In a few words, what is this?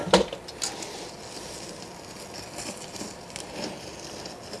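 utility knife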